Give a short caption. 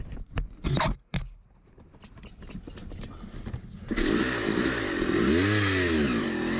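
A few sharp knocks and clatters.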